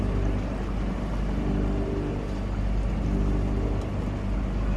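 Sweet potato chips frying in hot oil in an electric batch fryer: a steady bubbling sizzle, with a low machine hum that swells in and out every second or two.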